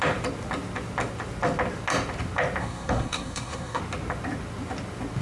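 Soft, irregular clicks and ticks of wires being fitted and handled at a control box's screw terminal block, about a dozen scattered taps.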